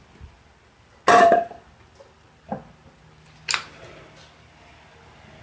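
A long wooden board knocking against a sofa's wooden frame as it is handled: one loud knock with a short ring a little over half a second in, then two lighter knocks a few seconds later.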